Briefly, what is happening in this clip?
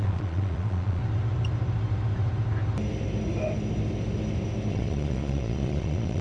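John Deere combine running with a steady low drone.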